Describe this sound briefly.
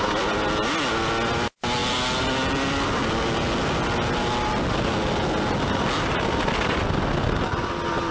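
Agrale 27.5's 190 cc two-stroke single-cylinder engine under way, its pitch rising and falling repeatedly as the throttle opens and closes through the gears, over wind and road noise.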